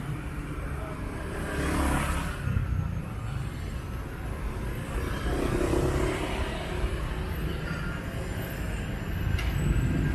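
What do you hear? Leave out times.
Road traffic on a city street: a steady rumble of engines and tyres, with several vehicles passing close by, each swelling up and fading away.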